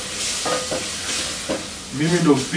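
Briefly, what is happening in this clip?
Wooden spoon stirring food in an aluminium cooking pot, knocking against the pot now and then, over a sizzling hiss from the pot.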